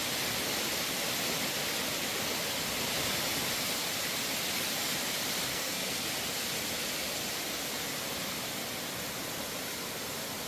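A river swollen by heavy rain, its fast water rushing in a loud, steady, unbroken noise.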